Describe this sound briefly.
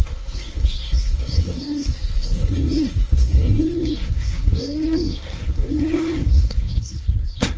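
Domestic pigeon cooing.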